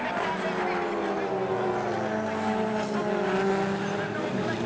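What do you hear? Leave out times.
Several touring race cars' engines running past at once, their pitches rising and falling and overlapping as the pack comes through.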